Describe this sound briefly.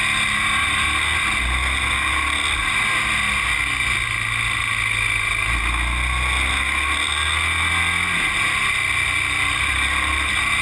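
A motor vehicle driving along a road: a loud, steady running sound of engine and road noise, with uneven low rumble underneath.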